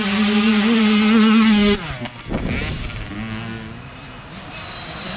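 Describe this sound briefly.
Dirt bike engine pulling steadily on a trail.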